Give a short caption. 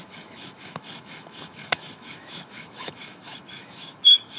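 Bow drill fire-lighting.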